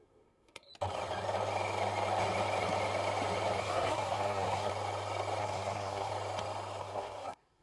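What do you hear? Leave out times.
Electric coffee grinder grinding a dose of espresso beans.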